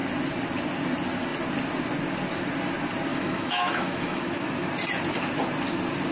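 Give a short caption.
Prawn and potato curry simmering in a metal kadai on a gas stove, a steady bubbling hiss.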